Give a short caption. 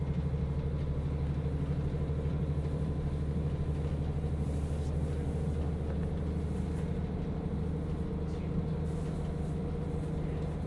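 KiHa 40 diesel railcar's engine running steadily, a low, even drone that holds one pitch without revving up or down.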